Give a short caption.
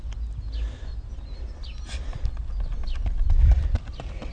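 Running footsteps of a sprinter on a rubber athletics track.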